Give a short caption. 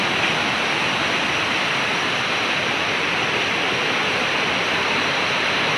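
Steady rushing of river water.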